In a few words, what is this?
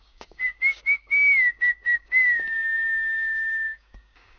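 whistling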